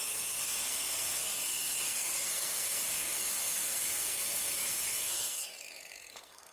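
Black & Decker sidewinder circular saw with a Bosch segmented diamond blade cutting a shallow, water-fed pass into a concrete floor: a steady, really loud grinding. About five and a half seconds in the cut stops and the saw is switched off, its blade winding down with a falling whine.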